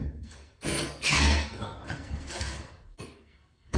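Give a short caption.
Metal fluorescent fixture and its wiring being worked loose and pulled down from a ceiling housing: a series of short, irregular scrapes, rattles and clunks.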